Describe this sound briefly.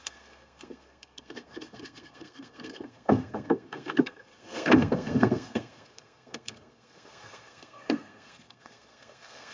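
Hands handling and fitting a white PVC drain tailpiece against a shower drain fitting.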